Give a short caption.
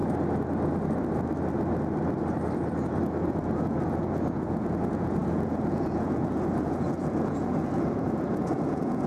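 Steady cabin noise inside a Boeing 737-800 in flight: an even rush of airflow and the drone of its CFM56 engines, heard from a window seat.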